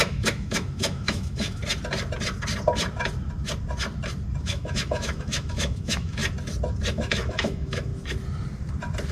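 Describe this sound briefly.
A nut being spun by hand onto the threaded fitting of a through-transom live well pump.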